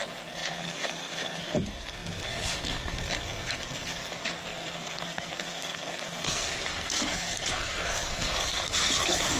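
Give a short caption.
Vegetables sizzling in a cast iron cauldron over a wood-burning stove, with scattered clicks and clinks.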